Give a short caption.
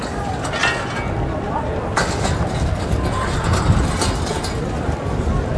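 Ambience of a busy pedestrian square: indistinct voices of passers-by and footsteps on stone paving.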